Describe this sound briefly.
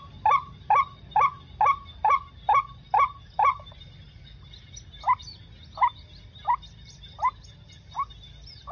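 White-breasted waterhen calling: a long series of short, falling notes.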